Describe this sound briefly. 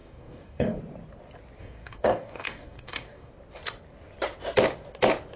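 Airsoft pistol firing a string of sharp shots, about ten in all.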